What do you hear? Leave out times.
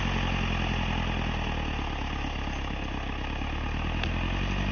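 The diesel engine of a John Deere 440A log skidder running while the machine works, its note rising and falling with the throttle and dropping briefly a few times.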